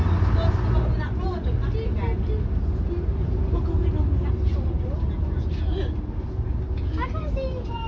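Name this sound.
bus engine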